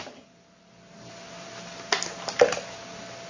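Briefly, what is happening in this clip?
Plastic food-storage container being opened by hand.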